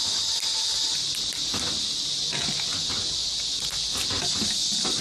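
A steady high-pitched insect chorus, with a handful of small sharp clicks and snaps as hands break apart young ginger rhizomes and rub the soil off them.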